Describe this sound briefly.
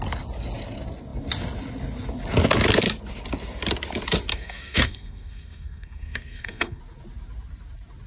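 Close handling noise.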